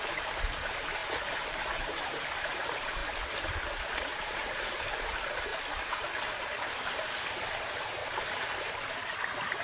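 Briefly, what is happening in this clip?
Steady rushing of a nearby stream.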